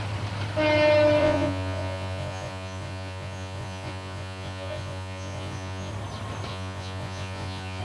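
A single horn blast of about a second on one steady pitch, over the fading rumble of a train moving away. Small high chirps follow.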